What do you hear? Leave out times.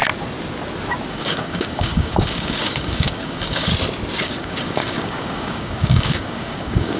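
A small apple being slowly crushed under the sole of a juft-leather Soviet marine boot on concrete: an irregular run of crunches and sharp cracks as the fruit gives way.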